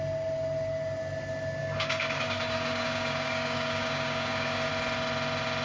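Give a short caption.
Vacuum pump running steadily, drawing the bag down for resin infusion: a low hum with a steady high-pitched whine.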